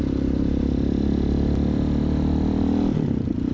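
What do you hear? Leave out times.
Tbr7 dual-sport motorcycle's engine running steadily while being ridden, heard from the bike itself.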